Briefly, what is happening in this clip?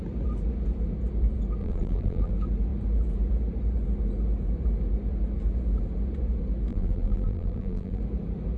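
Cabin noise of an Airbus A320 taxiing: a steady low rumble from the engines at taxi power and the wheels rolling on the taxiway.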